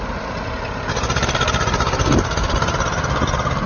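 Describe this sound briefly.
Diesel tractor engines working under load in deep mud: a Mahindra 255 two-wheel-drive tractor's two-cylinder engine and a Sonalika DI-740's three-cylinder engine straining to pull an overloaded trolley that is stuck.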